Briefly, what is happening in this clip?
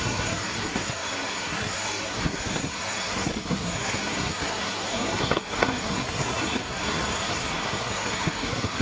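ATR 42-600 turboprop's engine running steadily during pushback, a constant high turbine whine over a dense rumble.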